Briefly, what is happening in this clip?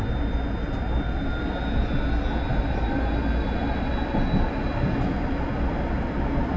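Vario LF2+ tram running along the track: a steady low rumble of wheels on rail.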